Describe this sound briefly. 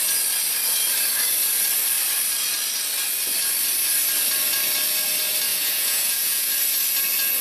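Freight train's covered hopper cars rolling past at close range: steel wheels on rail giving a steady high hiss with faint squealing tones.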